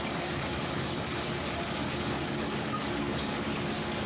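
Steel motorcycle wheel spokes being scrubbed by hand with an abrasive pad, in short, irregular rubbing strokes, to work off surface corrosion. A steady low hum runs underneath.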